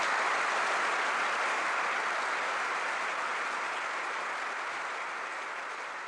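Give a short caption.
Audience applauding: a few first claps.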